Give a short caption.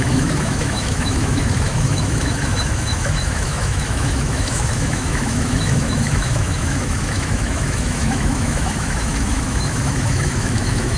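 Steady rush of a shallow river flowing, with a low rumble underneath.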